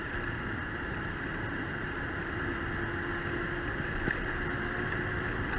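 Steady rolling noise of a Tongsheng TSDZ2 mid-drive electric mountain bike riding on a tarmac lane: an even rush of tyres and wind. A faint steady tone comes in for a second or two, and there is one sharp click about four seconds in.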